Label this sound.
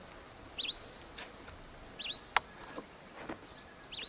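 bird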